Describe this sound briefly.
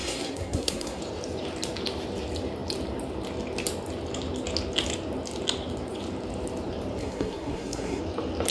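Maine Coon kittens eating wet cat food from a shared dish: faint wet chewing and smacking clicks over a low steady hum.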